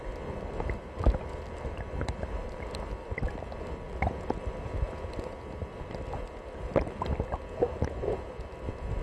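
Underwater ambience heard through a submerged camera: a muffled low rumble of moving water with scattered sharp clicks and pops, the loudest about a second in and again near seven and eight seconds in.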